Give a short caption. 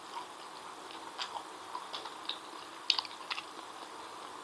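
Eating sounds of a person chewing spicy chicken feet and fried noodles eaten by hand, with many short, sharp, wet clicks scattered throughout.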